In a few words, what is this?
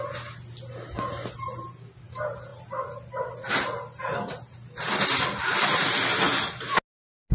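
animal call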